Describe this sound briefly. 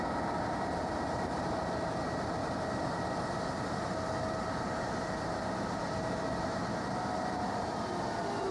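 A long freight train of bogie coal hopper wagons rolling steadily past, a continuous rumble and clatter of wheels on rail. Several thin high tones ring over it and slowly drift in pitch.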